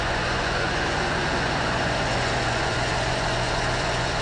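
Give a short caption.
MTZ-2022.3 tractor's D-260.4S2 six-cylinder diesel running steadily on its first run after an engine repair.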